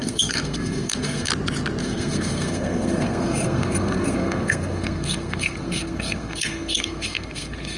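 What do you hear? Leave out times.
Runcam Eagle 2 lens being threaded by hand into the camera's case: scattered clicks and handling noise.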